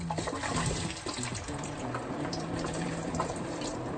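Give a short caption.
Thick-cut Yukon Gold potato chips going into hot oil for deep-frying.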